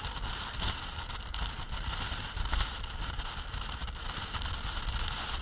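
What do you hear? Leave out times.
VW dune buggy's air-cooled flat-four engine running steadily at speed, mixed with wind buffeting on the microphone.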